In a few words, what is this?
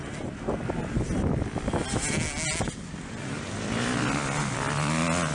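motorcycle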